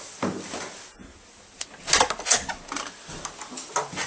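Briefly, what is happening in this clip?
Door being unlatched and opened: a few dull knocks.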